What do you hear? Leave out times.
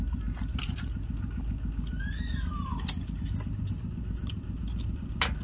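Metal spoons clinking and scraping against a metal serving tray during a meal.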